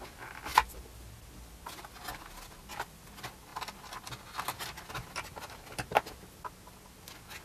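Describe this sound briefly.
Hands working small plastic parts and wires inside a foamboard model airplane fuselage: scattered light clicks, taps and scratches.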